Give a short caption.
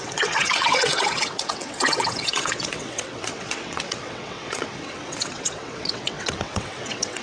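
Dark liquid fertilizer scooped from a bucket with a plastic mug and poured through a mesh tea strainer into a plastic bowl.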